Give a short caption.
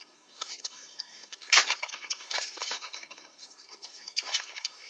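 Raccoon eating dry cat food from a metal pan.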